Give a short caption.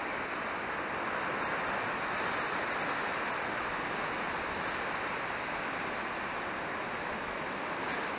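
Floodwater of a river swollen by typhoon rain, rushing and churning: a loud, steady rush of turbulent water.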